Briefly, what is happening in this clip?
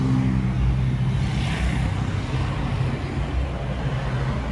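City street traffic: car and truck engines rumbling low and steady, with vehicles passing by now and then.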